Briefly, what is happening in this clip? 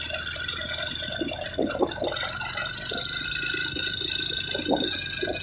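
Wind rushing and buffeting on the microphone of a moving vehicle climbing behind a heavily loaded truck, in uneven gusts. A steady high-pitched whine runs underneath.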